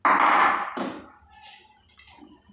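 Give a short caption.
Kitchen utensils clattering: faint clicks and a light knock.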